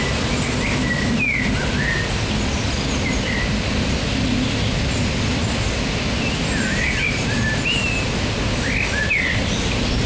Chaumont-Gistoux, Belgique - Rural landscape
A rural landcape, with Common Wood Pigeon, Great tit, House Sparrows and too much planes.
Chaumont-Gistoux, Belgium